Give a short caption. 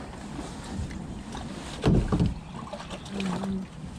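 Handling knocks on an aluminum fishing boat as a landing net is worked over the side.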